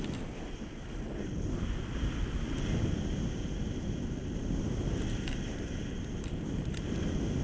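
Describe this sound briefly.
Wind buffeting the microphone of a camera carried in flight on a tandem paraglider: a steady low rumble that swells and eases a little.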